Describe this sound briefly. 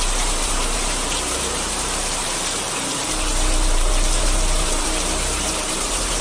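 Steady rain hissing.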